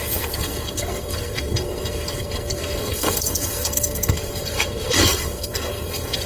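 Ramen noodles in sauce being stirred in a stainless steel saucepan, soft wet squishing and scraping of the utensil against the pan. About four and a half seconds in there is one sharp knock as the pan is set down on the glass-top stove.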